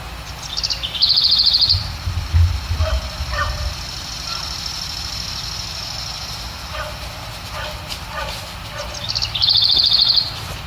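Outdoor garden ambience: a short, high, rapid trill sounds twice, about eight seconds apart, over faint scattered chirps. Low rumbling and a few bumps run from about one to four seconds in.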